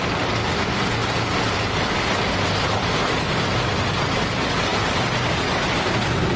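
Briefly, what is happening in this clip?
An Audi R8 accelerating in city traffic, over steady street traffic noise.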